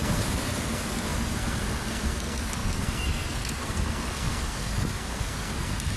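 Wind buffeting the microphone in an uneven low rumble over a steady wet hiss, from riding a bicycle along a rain-soaked pavement after a storm.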